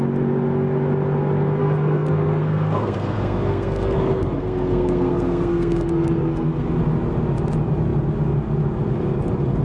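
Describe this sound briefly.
Corvette LS3 6.2-litre V8 with aftermarket intake, exhaust and tune, heard from inside the cabin, accelerating hard through the gears.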